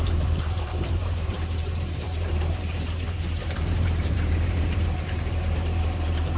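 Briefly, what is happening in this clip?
Outboard motor of a rowing coach's launch running steadily, a strong low hum with a hiss of water and air over it.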